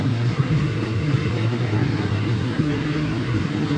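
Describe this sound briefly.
Double-stack container freight train's well cars rolling past on the rails: a steady rumble with a low, even hum.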